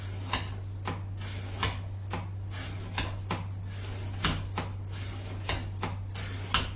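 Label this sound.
metal clinking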